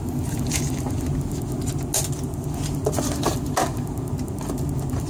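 A few short, sharp plastic clicks from a pipette tip being handled at an agarose gel casting tray, the two sharpest about two seconds in and near four seconds, over a steady low hum.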